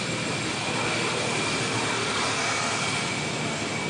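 Steady rushing outdoor background noise that swells slightly in the middle, with a faint constant high-pitched whine over it.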